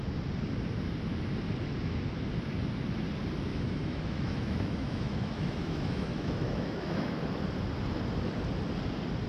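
Steep-creek whitewater rushing steadily and loudly around a kayak running a rapid, picked up at close range on the paddler's GoPro, with a deep, even roar.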